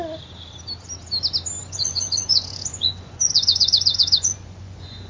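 Birdsong: a run of high chirps and whistles, then a fast trill of about eight quick downward-sweeping notes that ends about four and a half seconds in. A short, falling voice-like note sounds just before the birds begin.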